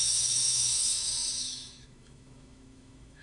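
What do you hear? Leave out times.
A man voicing drawn-out unvoiced consonants as a choral diction warm-up.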